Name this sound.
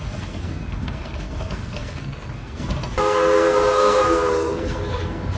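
steam train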